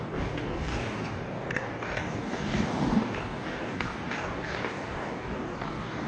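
Ice hockey game sound on a rink: a steady hiss of skates on the ice, broken by about five sharp clacks of sticks and puck.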